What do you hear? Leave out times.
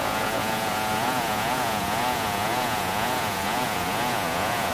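Old chainsaw running at full throttle while ripping lengthwise through hard marsawa batu timber. Its engine note wavers rapidly up and down under the load of the cut, steady and unbroken throughout.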